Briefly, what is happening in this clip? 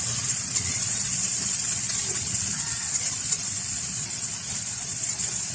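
Chopped onions and green chillies sizzling in hot oil in a kadai.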